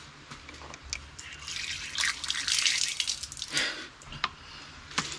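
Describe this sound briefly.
Cleaning and cutting up barracuda: irregular knocks and taps of knife work, with water dripping and splashing over the fish.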